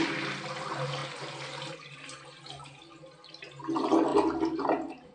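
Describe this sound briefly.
White HEM one-piece ceramic toilet flushed from its dual-flush push button.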